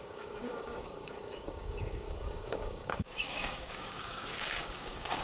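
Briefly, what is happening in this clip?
A steady, high-pitched chorus of insects.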